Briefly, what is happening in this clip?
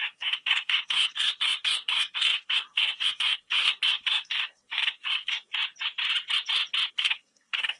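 Chao chảo bulbul giving harsh distress calls.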